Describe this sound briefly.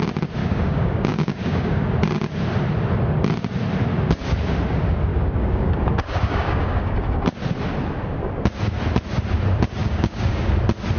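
Daytime fireworks barrage.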